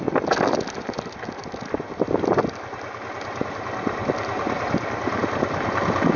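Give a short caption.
Honda Transalp 650's V-twin engine slowing to a low idle as the bike rolls to a stop.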